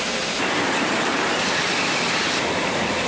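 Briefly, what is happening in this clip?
Heavy railway track-maintenance machines working on the track: dense, steady machine noise and clatter.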